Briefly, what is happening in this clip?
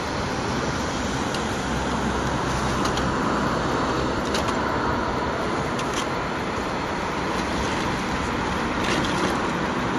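Sharp clacks of drill rifles being slapped and handled now and then during a silent rifle drill routine, heard over a steady background roar.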